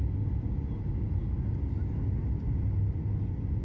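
Airliner cabin noise: a loud, steady low rumble of engines and airflow, with a faint steady whine above it.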